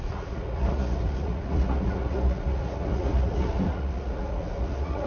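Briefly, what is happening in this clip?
Passenger train running along the track: a steady rumble from the carriage, with frequent clicks and knocks from the wheels on the rails.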